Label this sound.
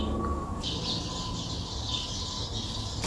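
dog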